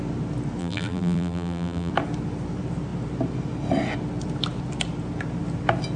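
Rice cake batter being poured and spooned out into glass bowls: soft wet pouring with scattered light clicks of utensil and glass, over a steady low hum.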